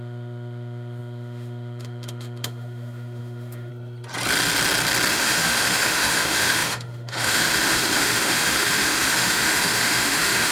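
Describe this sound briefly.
Royal industrial sewing machine stitching free-motion embroidery.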